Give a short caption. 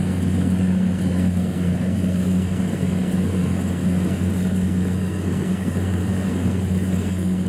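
Kubota DC-70 Plus combine harvester's V2403 four-cylinder diesel running steadily under heavy load while it cuts and threshes lodged rice: a loud, even, deep hum that does not change pitch.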